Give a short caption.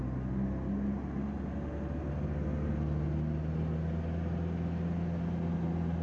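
A road vehicle's engine running steadily while under way.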